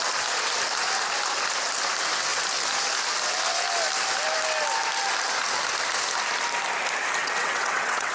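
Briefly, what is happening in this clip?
Large audience applauding, a dense crackle of many hands clapping.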